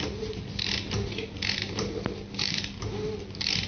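Ratchet wrench clicking in short bursts, about one a second, five times, on its return strokes while tightening the oil filter housing cap of a Peugeot 206 HDi.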